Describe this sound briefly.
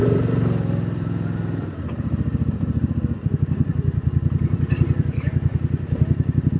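Side-by-side UTV engine running as it drives along a dirt trail, with a steady pulsing note.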